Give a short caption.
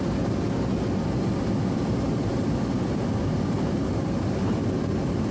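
Small high-wing propeller airplane in flight, its engine and propeller droning steadily as heard inside the cabin.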